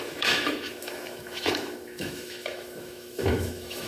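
A few faint knocks and clacks of things being handled at a wooden pulpit, with a louder, deeper thump near the end as the pulpit is left. A faint steady room hum sits underneath.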